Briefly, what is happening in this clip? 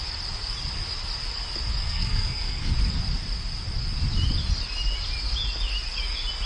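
Steady high-pitched chirring of insects such as crickets, over a low rumble of wind that swells and fades in gusts.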